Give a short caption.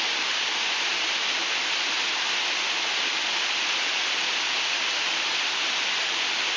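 Mountain waterfall cascading over rock ledges: a steady, unbroken rush of falling water.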